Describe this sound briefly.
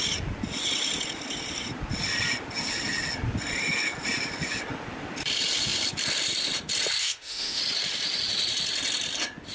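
Woodturning: a cutting tool scraping into wood spinning on a lathe, a rasping sound with a wavering whine, broken off again and again by short stops.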